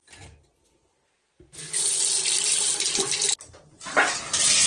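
Kitchen tap running water into the sink. The flow starts about a second in and cuts off suddenly two seconds later. Then comes a knock, and the water runs again.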